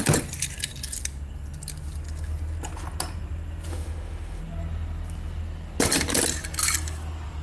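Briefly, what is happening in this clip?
Die-cast Disney Pixar Cars toy cars clinking and clattering as they are handled, rummaged from a cardboard box and set down: scattered clicks with a few short spells of clatter.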